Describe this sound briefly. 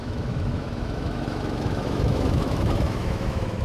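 Small go-kart engines running as several karts lap the track.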